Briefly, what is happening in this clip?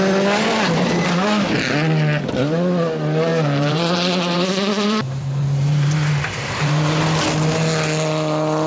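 Rally cars driving hard on a gravel stage, one after another, engines revving up and dropping back repeatedly through gear changes, with tyres working on the loose surface. The sound breaks off abruptly several times as one car's pass gives way to the next.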